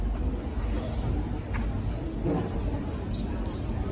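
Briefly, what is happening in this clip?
Covered-market ambience: an indistinct murmur of distant voices with scattered clicks and clatter over a low steady hum.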